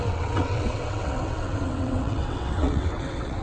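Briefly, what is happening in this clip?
Liebherr A 922 Rail road-rail excavator's diesel engine running steadily as its arm and bucket swing.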